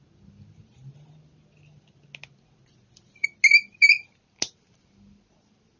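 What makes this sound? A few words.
perfume cap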